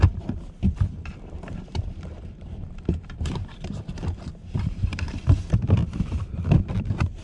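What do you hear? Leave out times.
A hard plastic under-dash trim panel of a Mercedes-Benz SLK (R172) being handled and fitted in the footwell: irregular knocks, clicks and scrapes of plastic against plastic.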